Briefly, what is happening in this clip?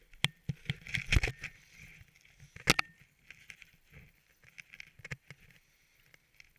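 Hiss and scrape of a rider sliding down a packed-snow slope, picked up by a helmet-mounted camera, swelling and fading with the turns.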